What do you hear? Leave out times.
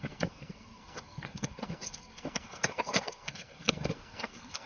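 Plastic keycaps being pulled off and pressed onto the Cherry MX Silent Red switches of a mechanical keyboard: irregular small clicks and taps, a few louder than the rest.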